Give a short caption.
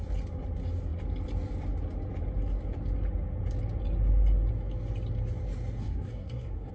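Steady low rumble of an idling diesel truck engine heard inside a semi-truck's cab.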